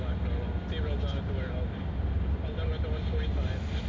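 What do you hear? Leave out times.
Diesel locomotives approaching at the head of a freight train, with a steady low engine rumble.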